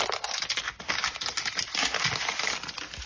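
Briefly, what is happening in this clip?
A small package being opened by hand: its wrapping crinkles and tears in a long stretch of rustling.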